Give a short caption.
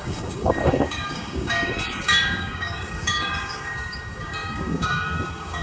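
Wind chimes ringing, several metal tones struck over and over and overlapping as they ring on, over a steady low rumble.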